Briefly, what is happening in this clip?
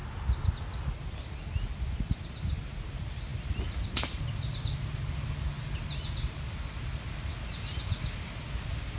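Outdoor summer ambience: insects droning steadily on a high thin note with short repeated chirps, over a faint low rumble.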